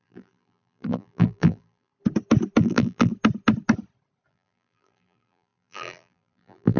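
A quick run of about a dozen sharp knocks, roughly four a second, followed near the end by a brief rustle and two more knocks.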